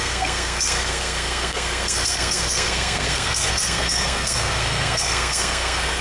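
Small bird chirping in quick high-pitched clusters of two to four notes, repeated every second or so, over a low steady hum.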